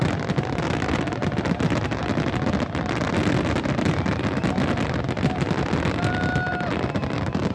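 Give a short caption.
A dense fireworks barrage: continuous crackling and popping of many shells at once over a low rumble of booms.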